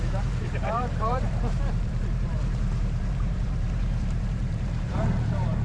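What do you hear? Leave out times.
A charter boat's engine idling with a steady low drone throughout.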